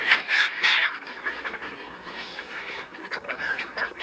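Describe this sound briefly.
A Caspian tern nesting colony calling: many calls overlap.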